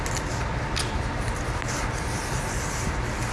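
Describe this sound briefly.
A cloth rubbing over a polyurethane quarter-window louver as it is wiped clean: faint rubbing with a couple of light clicks, over a low steady hum.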